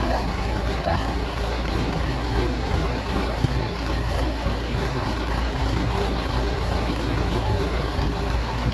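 Farm tractor's diesel engine running steadily while its hydraulics raise a rear-mounted hoist carrying a heavy big-bag sack.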